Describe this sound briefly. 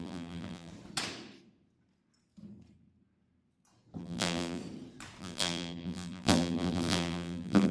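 Armoured sword-and-shield bout: swords striking shields and plate armour.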